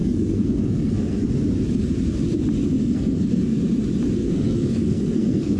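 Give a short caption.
Rushing mountain stream pouring over rocks: a loud, steady roar, heaviest in the low end.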